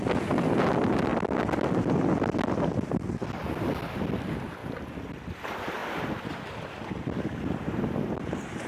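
Strong storm wind buffeting the microphone in uneven gusts, over choppy, wind-driven water slapping along the shore. A brief, loud hiss near the end.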